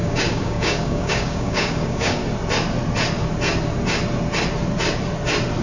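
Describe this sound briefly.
Breath of fire, the Kundalini yoga pranayama.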